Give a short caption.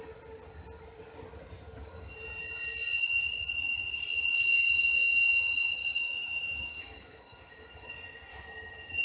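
Freight train's wheels squealing on curved track, long high-pitched squeals that fade and return over a low rumble.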